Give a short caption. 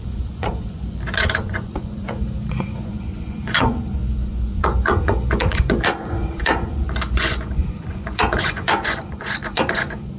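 Small socket ratchet clicking in irregular strokes as a nut is tightened on a mower-deck bracket bolt.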